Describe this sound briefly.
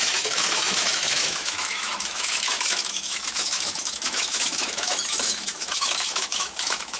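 Industrial twin-shaft shredder's cutter discs tearing through an inkjet all-in-one printer: continuous loud cracking and crunching of the plastic housing.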